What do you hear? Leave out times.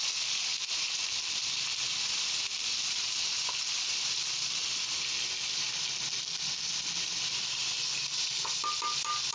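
Diced potatoes and green capsicum (shimla mirch) sizzling in hot oil in a pan: a steady frying hiss.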